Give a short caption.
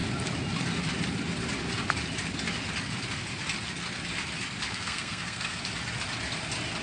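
Twin-engine jet airliner taxiing with its engines at idle: a steady rumble with a faint high whine.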